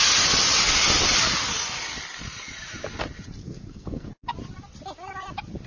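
Sliding compound miter saw starting suddenly and running loud for about a second and a half, then winding down over the next second. Near the end a rooster crows in the background.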